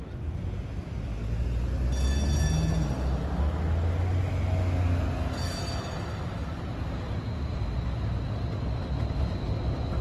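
A DC Streetcar light-rail car pulls away from a stop, its low rumble building, and sounds two short, bright warning signals about 2.1 and 5.5 seconds in. A thin, steady, high whine or wheel squeal follows as it crosses toward and past the listener.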